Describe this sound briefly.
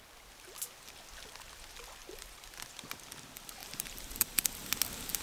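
Lake water lapping gently at the shore, with many small splashes, drips and trickles.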